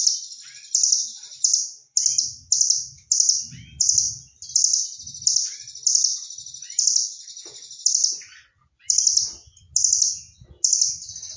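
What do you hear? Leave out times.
Caged nuthatch ('rambatan doraemon') singing loudly and continuously.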